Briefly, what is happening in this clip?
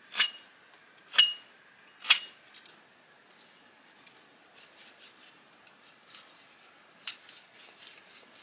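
Dry brush branches rustling and cracking as they are handled.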